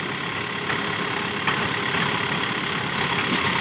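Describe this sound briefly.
Small tipper truck's engine running steadily while its hydraulic hoist tips the loaded bed to dump soil.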